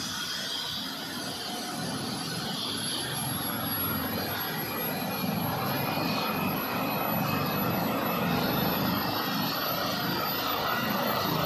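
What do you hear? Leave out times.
Airbus H135 P3 helicopter running on the ground before takeoff, its main rotor turning.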